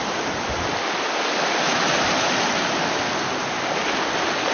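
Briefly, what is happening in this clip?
Small sea waves breaking and washing over a pebble shore.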